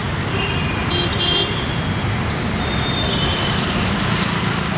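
Steady road traffic noise on a rain-wet street, with a short vehicle horn toot about a second in.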